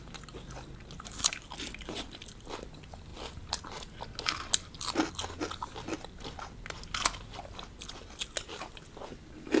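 Close-up crunching and chewing of fried onion-ring and cabbage pakoras (batter-fried fritters), with many sharp, irregular crunches as the crisp batter is bitten and chewed.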